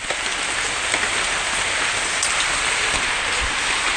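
Steady, faint outdoor hiss with a few soft ticks, louder at the very start and settling within about a second and a half.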